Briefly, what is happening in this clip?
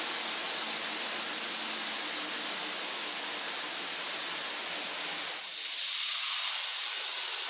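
SPA FireSense+ fire suppression system, with its bottle mounted upside down, discharging 4Fire Universal agent through its nozzles in a continuous loud hiss.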